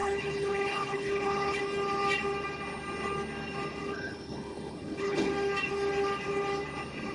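CNC router spindle carving into meranti wood: a steady high-pitched whine over the noise of the cut. The whine fades for about a second past the middle and again near the end, then returns.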